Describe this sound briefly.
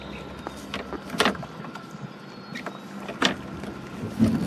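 Several light clicks and knocks of metal carabiners being handled against the plastic pad eyes and hull of a kayak.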